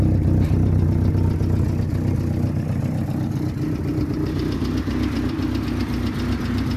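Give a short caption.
Chevrolet Corsa 1.6 four-cylinder engine on an open dual exhaust, driven past and revved hard.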